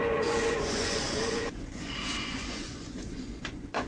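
Film soundtrack: a steady held tone with overtones over a hiss, which stops about two seconds in, leaving low background noise.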